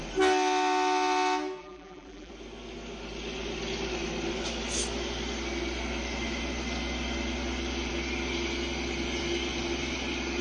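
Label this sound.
diesel locomotive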